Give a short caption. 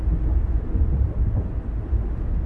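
Car driving along a road: a steady low rumble of tyre and engine noise.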